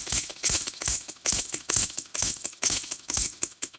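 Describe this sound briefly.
Small Engine DIY three-stroke model gasoline engine with buzz-coil ignition, running on its own.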